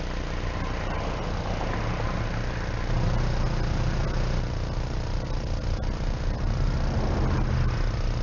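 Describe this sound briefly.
Muffled rumble and scraping handling noise from a hand-carried action camera, with road traffic going by.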